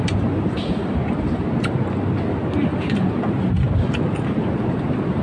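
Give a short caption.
Metal spoons clinking against a metal cooking pot and metal plates as soup and rice are served: scattered light clinks over a steady low rumble.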